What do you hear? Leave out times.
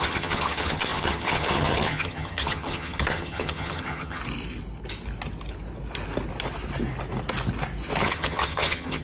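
Paper liner in a cardboard takeout box crinkling and rustling as fries are picked out of it by hand.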